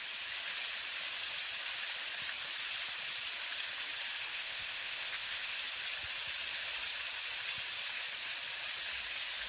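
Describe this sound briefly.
Small creek waterfall pouring steadily over a rock ledge into a shallow pool: a continuous, even hiss and splash of falling water.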